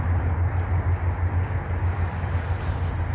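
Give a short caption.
Steady low rumble with an even hiss of noise over it, with no distinct clicks or calls.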